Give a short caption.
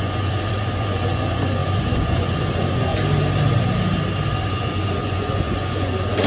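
Metal lathe running with a steady hum.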